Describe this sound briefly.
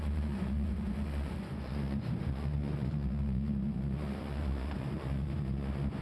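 Motorboat engine running steadily underway, with water rushing past the hull and wind noise on the microphone.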